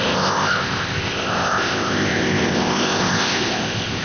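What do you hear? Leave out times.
A motor vehicle passing by.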